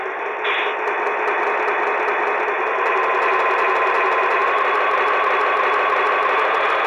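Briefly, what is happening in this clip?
Diesel locomotive engine sound played by the QSI Quantum sound decoder of an HO-scale Atlas Fairbanks-Morse Train Master, heard through its small onboard speaker.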